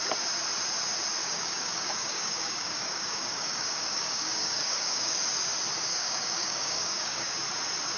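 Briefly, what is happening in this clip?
Steady, high-pitched drone of an insect chorus.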